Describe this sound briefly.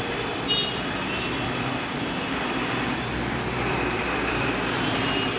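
City street traffic noise: vehicle engines running steadily as traffic passes.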